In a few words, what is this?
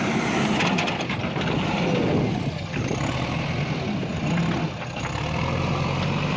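engine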